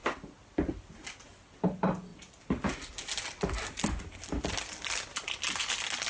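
Trading card pack wrappers crinkling and tearing as packs are handled and opened: a few separate rustles at first, then steady crinkling from about halfway through.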